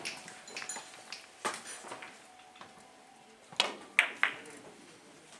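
Three-cushion billiard shot: about three and a half seconds in, the cue tip strikes the cue ball, followed by two sharp clicks of balls hitting each other. Lighter ball clicks sound earlier on.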